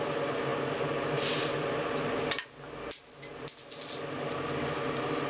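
A knife blade dropped onto a glass bottle's crown cap, knocking it off with a few sharp clicks about two seconds in, over a steady hum.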